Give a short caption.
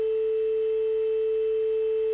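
Steady pure sine-wave test tones.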